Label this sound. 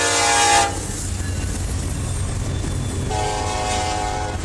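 train horn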